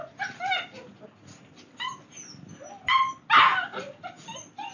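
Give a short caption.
Rottweiler puppies yipping and whimpering in many short overlapping calls.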